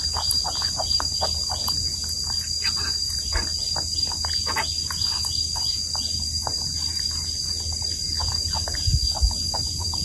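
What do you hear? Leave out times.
Steady high-pitched insect chorus, an even drone of insects, with scattered short clicks and ticks throughout.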